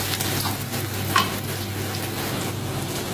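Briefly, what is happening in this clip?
Sliced onions sizzling in oil in a frying pan as they are stirred and scraped with a wooden spatula. A few sharp taps of the spatula against the pan stand out.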